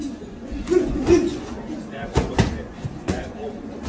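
Punches landing in boxing sparring, gloves smacking on gloves and body: a few sharp hits, three of them close together in the second half.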